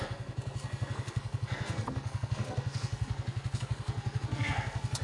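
250 cc ATV engine running at a low, steady speed, with an even, rapid exhaust beat that does not rise or fall.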